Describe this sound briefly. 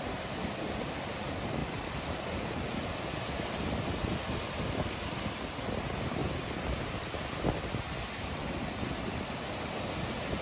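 A waterfall rushing steadily, a dense, even wash of falling and churning water.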